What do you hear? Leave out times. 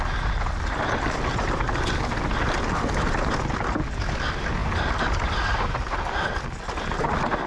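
Mountain bike descending a dry, dusty enduro trail at speed, heard on an action camera: a steady rush of wind on the microphone and tyres on loose dirt, with the bike rattling over rough ground.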